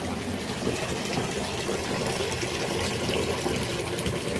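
Water running steadily into a bathtub, churning a layer of bubble-bath foam.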